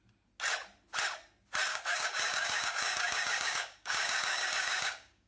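Arricraft battery-powered handheld sewing machine stitching through fabric, its needle mechanism making a fast, even clatter. It runs in two short bursts, then about two seconds, stops briefly, and runs about a second more.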